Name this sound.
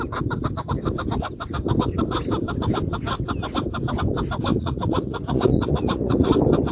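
chukar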